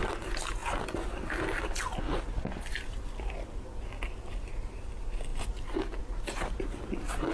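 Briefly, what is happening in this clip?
Crushed bar ice dusted with matcha powder being bitten and chewed close to the microphone: a dense, irregular run of sharp crunches.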